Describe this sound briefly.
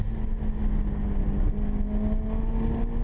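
Turbocharged Scion FR-S's flat-four engine driven hard around an autocross course, heard from inside the cabin: its pitch climbs under acceleration and falls back again and again as the driver shifts, lifts and brakes, with a faint high whistle near several of the peaks.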